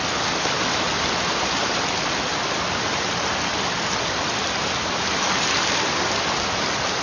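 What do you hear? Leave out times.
Fast-flowing stream rushing steadily: an even wash of water noise.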